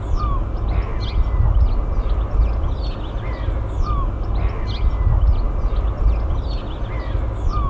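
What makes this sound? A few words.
bird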